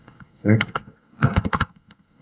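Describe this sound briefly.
A short burst of computer keyboard typing.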